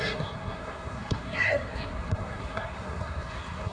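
A soccer ball kicked twice on a grass pitch, two sharp thuds about a second apart. Brief distant shouts from players come between them, over wind noise on the microphone.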